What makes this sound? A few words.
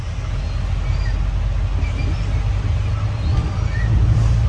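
traffic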